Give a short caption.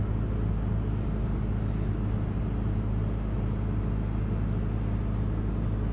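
Bosch inverter heat pump outdoor unit running in its defrost cycle, giving a steady hum with several steady tones. The outdoor fan is stopped, so the running compressor is what is heard.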